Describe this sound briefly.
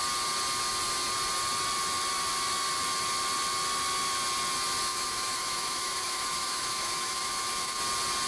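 FPV drone's brushless motors and propellers whining steadily in flight, heard through the onboard camera's microphone. The pitch holds nearly level with only slight wobbles as the throttle changes.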